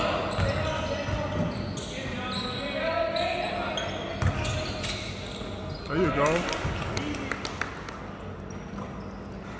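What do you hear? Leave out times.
Basketball game on a hardwood court: the ball bouncing and players moving, with indistinct shouts and voices from players and onlookers, echoing in a large gym.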